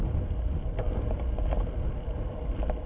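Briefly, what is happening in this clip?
Wind rushing over a bicycle-mounted camera's microphone with road and tyre rumble as the bike rides at speed, a faint steady hum underneath.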